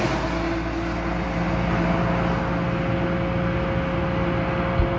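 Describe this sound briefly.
A vehicle engine idling steadily, with road traffic passing.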